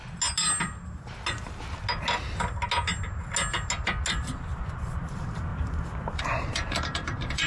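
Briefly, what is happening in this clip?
Socket ratchet clicking in short strokes as the 18 mm nut on a Jeep's front sway bar end link is undone, a box wrench holding the other side. The clicks come in scattered groups.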